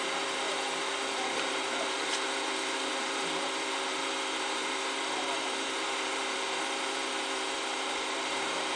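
Steady electric motor hum with several fixed tones over an even hiss, unchanging throughout.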